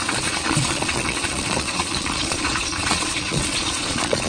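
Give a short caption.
Seasoned braising liquid boiling steadily in a wok around whole fish: a continuous bubbling hiss with small scattered crackles.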